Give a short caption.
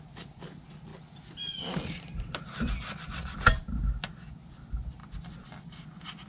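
Rubbing and scraping of a silicone roof-flashing boot being worked by gloved hands against a ribbed steel roof.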